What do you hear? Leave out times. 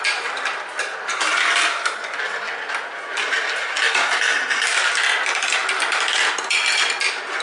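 Marbles rolling around plastic funnel bowls and clattering along and down a plastic marble-run track: a dense, continuous run of small clicks and rattles over a rolling noise.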